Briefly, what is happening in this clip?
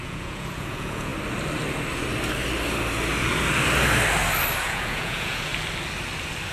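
Traffic on a wet street: two vehicles pass, each a swell of tyre hiss that rises and fades.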